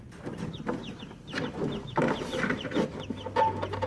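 Newly hatched Pharaoh quail chicks peeping: a quick run of short, high peeps, each sliding down in pitch.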